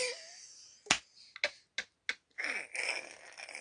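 A woman's silent, breathy laughter: a short sound at the start that fades away, a few sharp clicks, then a longer breathy laugh starting about two and a half seconds in.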